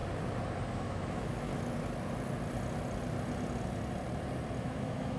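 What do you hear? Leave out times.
Heavily loaded dump truck's diesel engine pulling past steadily, with tyre and road noise.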